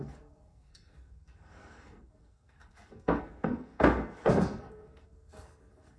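Thunks of a 3/4-inch melamine panel being set and knocked into place on a wooden workbench frame: one sharp thunk at the start, then four thuds in quick succession around the middle, with quieter sliding and rubbing in between.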